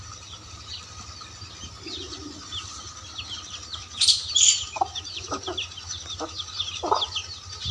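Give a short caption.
Chickens foraging: small chicks peeping almost constantly.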